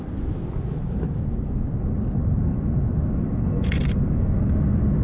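Canon EOS Rebel SL3 DSLR: a short high autofocus-confirmation beep about two seconds in, then a single shutter click about four seconds in. Under both runs a steady low background rumble.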